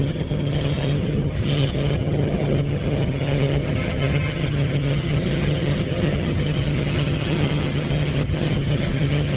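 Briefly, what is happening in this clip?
Wind rumbling on the action camera's microphone, mixed with a motorbike engine running and the surrounding scooter and car traffic while riding through the city. A short vehicle horn beeps late on.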